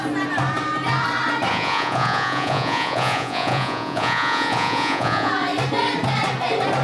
Unnamed Road, Sabirabad, Azerbeidzjan - childeren in a camp full of refugees from war with Armenia
childeren in a camp full of refugees from war with Armenia sing and dance.